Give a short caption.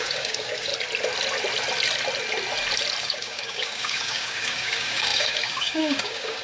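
1972 Norris-Thermador toilet flushing.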